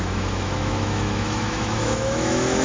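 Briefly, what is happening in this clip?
BMW Z4 M Coupé's 343 PS straight-six with an Eventuri intake, heard from inside the cabin.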